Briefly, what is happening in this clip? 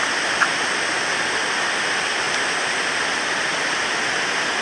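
Waterfall: a steady, even rush of falling water, with a few faint clicks over it.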